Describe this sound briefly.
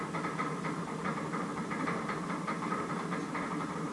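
A steady machine-like hum, with faint, irregular taps of knife work at a bowl of vegetables.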